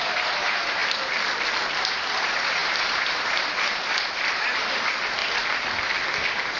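Audience applauding steadily, with a voice heard briefly at the start.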